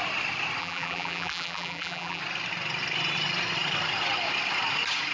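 Metal spatulas scraping and clinking against a large steel pan of gajar halwa, with a few sharp clinks, over a steady rushing background noise.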